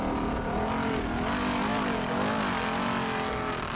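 Formula Offroad car's engine running at high revs under full load up a steep sand hill, its pitch swinging up and down as the revs rise and fall.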